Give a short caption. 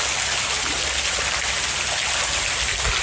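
Steady splashing hiss of running water from a small waterfall pouring into a pool.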